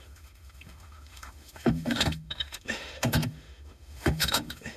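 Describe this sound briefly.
Metal clanks and scrapes from a pipe wrench working the old brass irrigation master valve off its copper pipe, with muddy water splashing in the valve box.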